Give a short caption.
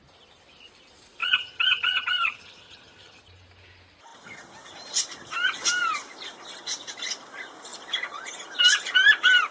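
King quail calling.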